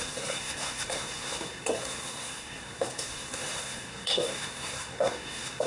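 Wire whisk stirring seasoned flour in an enamel bowl: soft scraping with several irregular clinks of the whisk against the bowl, the loudest a little past halfway.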